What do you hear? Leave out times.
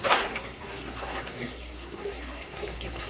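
Steady trickling and splashing of water from an aquaponics system, over a constant low hum.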